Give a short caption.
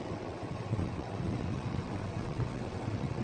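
1988 Bobst folder gluer running at production speed, feeding folded boxes onto a stacker's delivery belt: a steady, even machine noise.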